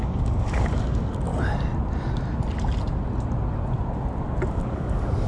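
Steady low rumble of wind and light rain on the microphone, with scattered faint ticks and one sharper click near the end.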